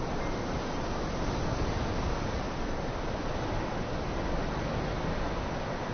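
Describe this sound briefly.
Steady, even rushing hiss with no distinct events in it.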